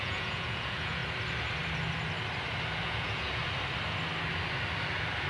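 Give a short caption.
An Airbus A340-300's four CFM56-5C turbofan engines running at low thrust as the airliner taxis, a steady rumble and hiss.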